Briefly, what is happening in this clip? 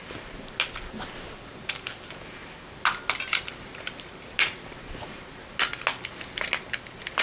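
C batteries being pushed by hand into a long plastic battery holder: irregular sharp clicks and knocks of the cells and plastic.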